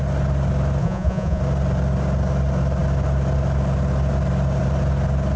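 Cessna 175's piston engine and propeller running steadily at a constant pitch.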